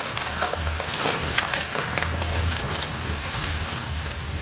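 Pork slices deep-frying in a wok of hot oil: a steady sizzle thick with crackling pops.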